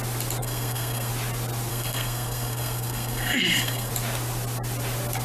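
Steady low electrical hum from the recording setup, with faint computer mouse clicks. About three and a half seconds in comes one brief sound that falls in pitch.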